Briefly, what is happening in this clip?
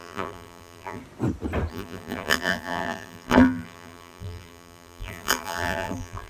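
Serrated knife cutting through a ripe papaya, with irregular clicks and knocks as the blade and fruit meet the plate or board beneath, and soft rasping as the blade saws through the flesh.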